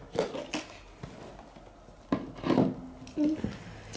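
A hard plastic Mini Brands capsule ball being handled and turned in the hands, giving a few scattered plastic clicks and knocks, the loudest about two and a half seconds in.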